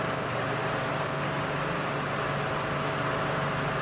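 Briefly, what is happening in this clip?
Ventisilva VENTI50P 50 cm wall fan running at maximum speed: a steady whoosh of moving air with a constant motor hum and a few steady tones under it.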